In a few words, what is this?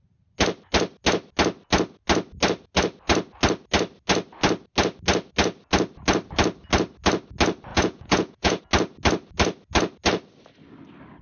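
rifle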